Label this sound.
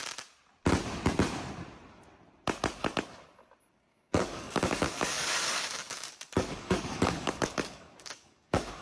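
firework cake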